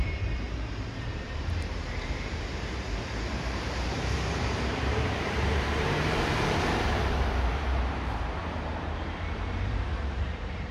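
A passing vehicle: a broad rushing noise that swells to a peak about six and a half seconds in and then fades, over a steady low rumble.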